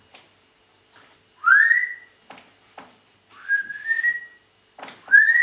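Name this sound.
whistling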